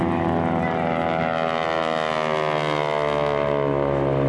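An SNJ Texan's Pratt & Whitney R-1340 radial engine and propeller at full power, passing close by in a low flyby. The engine note falls steadily in pitch as the plane goes past, then holds at a lower pitch from about three seconds in.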